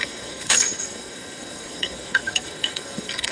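A single shot from a .55 Boys anti-tank rifle, a sharp crack about half a second in with a brief ringing tail. A smaller click comes just before it, and a string of light metallic clicks and clinks follows.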